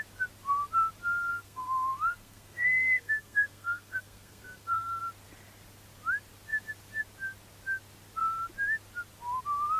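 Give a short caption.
A person whistling a wandering tune, one clear note at a time in short phrases with brief pauses, over a faint steady low hum.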